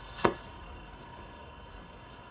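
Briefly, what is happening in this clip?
Marking gauge scraping lightly along a wooden board, with four sharp wooden knocks as the gauge and board are set against the bench.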